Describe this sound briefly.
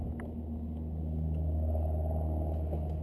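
Two-stroke kart engine idling steadily, its pitch wavering a little.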